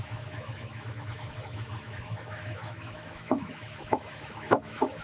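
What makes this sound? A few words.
screwdriver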